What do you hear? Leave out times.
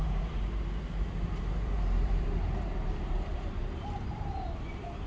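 Steady low outdoor rumble.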